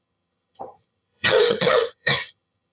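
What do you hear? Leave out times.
A person coughing.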